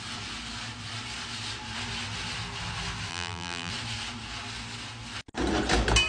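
Large stainless steel pot of water at a rolling boil, giving a steady rushing, bubbling noise with a faint low hum. It cuts out abruptly about five seconds in.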